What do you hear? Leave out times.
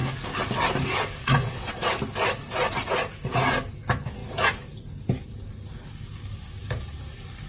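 Black spatula stirring and scraping blended chilli-and-onion paste as it fries in oil in a nonstick pot: a run of quick scraping strokes over the sizzle.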